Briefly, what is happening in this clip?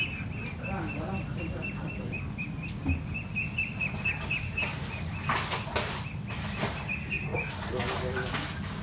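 Outdoor ambience.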